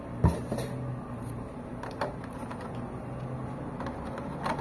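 A toy figure and its packaging being handled: a few short knocks and scrapes, the loudest about half a second in and near the end, over a faint low hum.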